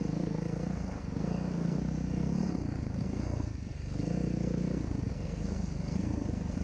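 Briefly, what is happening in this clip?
Yamaha dirt bike engine running as the bike is ridden along a dirt trail, its pitch rising and falling with the throttle.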